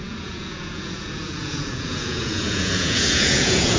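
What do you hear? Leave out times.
Airliner passing low directly overhead on its landing approach.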